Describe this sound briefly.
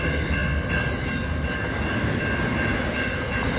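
Intermodal freight train rolling past, its container wagons rumbling and clattering over the rails, with a steady high ringing tone throughout.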